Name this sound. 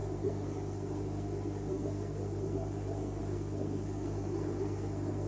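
mechanical hum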